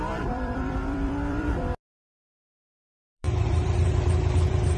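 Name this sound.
car exhaust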